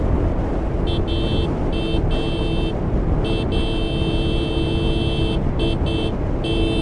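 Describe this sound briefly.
Motorcycle riding at speed with heavy wind rumble on the mic.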